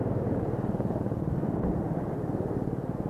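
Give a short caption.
Loud, steady rush of wind over the camera microphone during a fast downhill ride on snow, mixed with the hiss and scrape of a snowboard carving through the snow.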